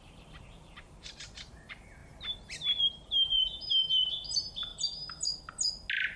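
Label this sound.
nightingale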